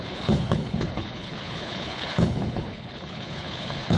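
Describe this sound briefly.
Fireworks display.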